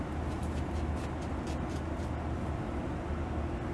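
Beaver gnawing at the trunk of a narrow tree, an irregular run of short sharp clicks several times a second, over a steady low background rumble.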